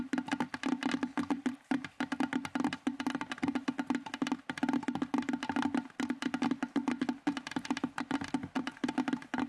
Sound effects > Natural elements and explosions
rain drop
recorded at mobil phone
drop, phone